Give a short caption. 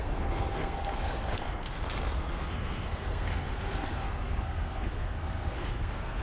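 Steady low wind rumble on the microphone, with a few faint clicks and rustles from handling at the grassy water's edge.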